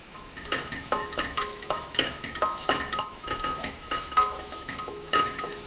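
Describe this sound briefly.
Chopped onion and garlic sizzling in olive oil in a frying pan, stirred with a utensil that clicks and scrapes against the pan: the onion is being sautéed until it browns.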